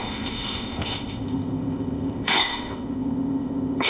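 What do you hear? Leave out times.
Kitchen faucet running into the sink while dishes are rinsed by hand.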